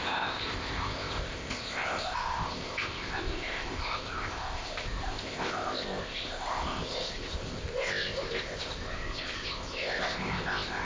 Liu He Kou Rd., Shanghai - Antiques Market
Walking in the Antiques Market, Binaural recordings, Zoom H6+ Soundman OKM II